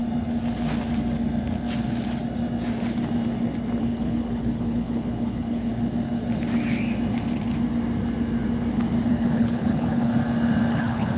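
Pool heat pump heater and its filter pump running with a steady electric hum, growing a little louder near the end.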